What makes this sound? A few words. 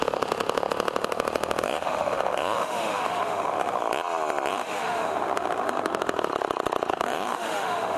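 chainsaw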